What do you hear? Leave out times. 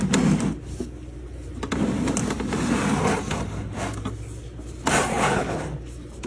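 Handling noise as the plastic case of a Lathem 7000E time clock is turned around on a tabletop: rubbing and scraping in several swells.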